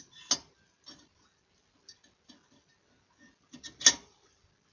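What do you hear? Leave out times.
Hand winch on a boat trailer being cranked, its ratchet giving an uneven run of metallic clicks.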